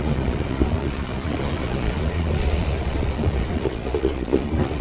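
A train running on the rails, a loud steady rumble of wheels on track.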